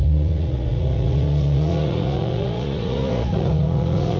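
Supercharged Toyota GR86's flat-four engine accelerating hard, heard from inside the cabin. The revs climb steadily, break briefly about three and a half seconds in, then pick up and rise again.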